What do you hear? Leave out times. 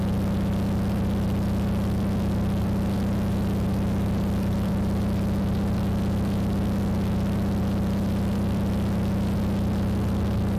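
Seaplane's engine and propeller droning steadily in flight, heard loud inside the cabin, with a strong low hum.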